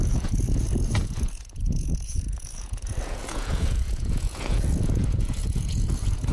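Ice-fishing reel ratcheting and clicking as a hooked brook trout is played and reeled in, over a steady low rumble of handling and movement close to the microphone.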